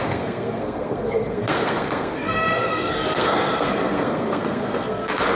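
Badminton rackets striking a shuttlecock in a rally, four sharp cracks about a second and a half apart. A short pitched squeak, typical of a court shoe, comes about two seconds in. All of it sits over the steady hum of a large hall.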